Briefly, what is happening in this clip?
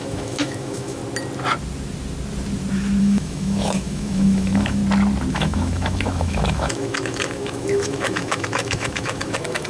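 A person eating: chewing and crunching mouthfuls of fried rice, with a wooden spoon and chopsticks clicking and scraping against the bowls and plate.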